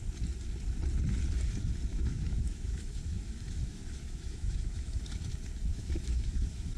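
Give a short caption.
Mountain bike rolling fast down a dirt forest trail: a steady low rumble of knobby tyres and wind on the camera microphone, with frequent knocks and rattles from the bike going over bumps.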